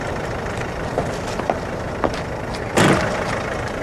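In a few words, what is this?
vehicle engine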